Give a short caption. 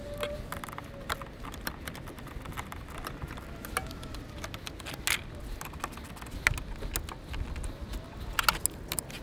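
Hand ratchet with a 10 mm socket clicking in short runs as the battery bracket and terminal bolts are worked loose. Metal tools clink and knock against the fittings now and then.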